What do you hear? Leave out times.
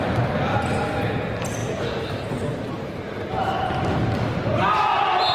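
Indoor futsal play in a sports hall: the ball being kicked and bouncing on the wooden court, with a few sharp knocks, under players' echoing shouts.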